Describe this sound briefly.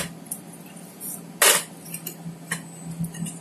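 Soldering iron tip working the solder joints of a circuit board while a component is desoldered and pulled out: irregular light clicks and taps, a few of them louder, over a faint steady low hum.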